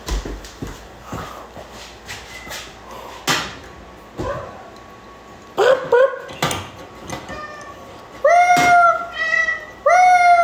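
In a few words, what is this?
cat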